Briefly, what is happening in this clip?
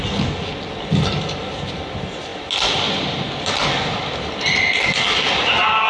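Badminton rackets striking a shuttlecock in a rally.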